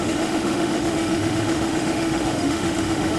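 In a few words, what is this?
air compressor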